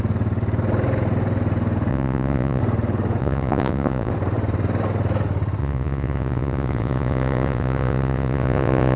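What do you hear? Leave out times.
ATV engine running at low speed over rocky ground.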